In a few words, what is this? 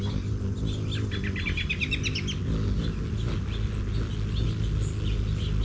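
hummingbird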